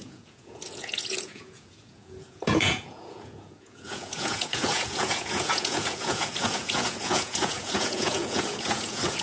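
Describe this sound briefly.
Wire whisk beating thick batter in a stainless steel bowl, a fast steady clatter of metal on metal.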